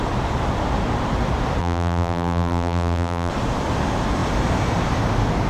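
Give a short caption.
Steady city road traffic.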